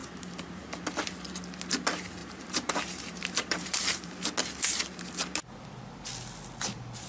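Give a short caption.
Slime being squeezed, pressed and poked by fingers, making dense crackling and clicking squishes.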